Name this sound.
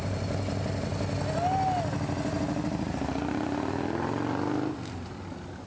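motorcycle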